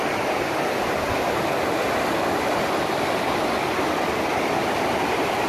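Waterfall rushing steadily, water pouring down a cliff face.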